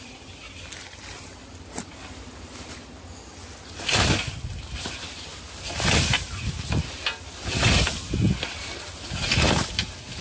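Hand scythe swishing through alfalfa and maize, five cutting strokes a little under two seconds apart, beginning about three and a half seconds in after a quieter stretch of light rustling.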